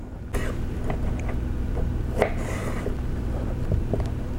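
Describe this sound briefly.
Rada paring knife cutting through raw cauliflower florets on a wooden cutting board: scattered short crisp crunches and taps of the blade on the board.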